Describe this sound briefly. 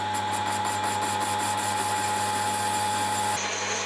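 Chester Craftsman metal lathe running steadily with a constant hum and whine while the tool faces off a cast iron blank.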